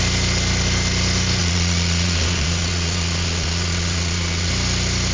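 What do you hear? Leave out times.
A motor or small engine running steadily, a constant low drone.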